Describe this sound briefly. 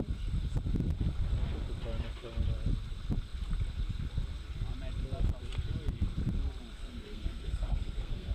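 Wind buffeting the microphone in uneven gusts, with low, indistinct voices mixed in.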